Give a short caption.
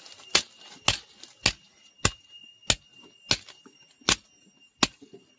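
Hand hoe chopping into soil.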